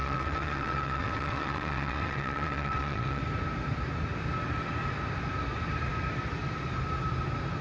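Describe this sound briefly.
An Airbus A320's jet engines at taxi power.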